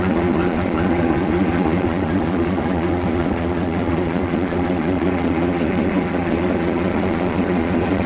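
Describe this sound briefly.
Hotpoint NSWR843C front-loading washing machine running.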